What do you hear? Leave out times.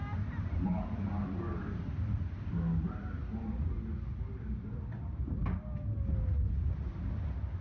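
Log flume boat moving along its water channel, a steady rumble of water and wind on the microphone.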